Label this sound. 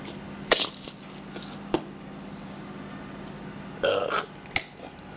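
salt shaker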